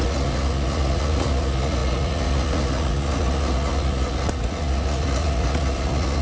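A steady machine hum with a low drone and several steady tones running throughout, and a single click about four and a half seconds in.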